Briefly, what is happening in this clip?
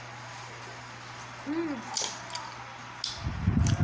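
A person eating a salted lemon wedge: scattered wet mouth clicks and smacks as the sour fruit is sucked and chewed.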